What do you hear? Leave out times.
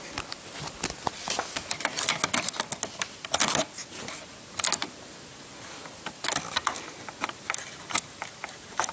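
Irregular clicks, taps and scrapes of plastic and metal parts being handled while an HP Omnibook XT1000s laptop is taken apart.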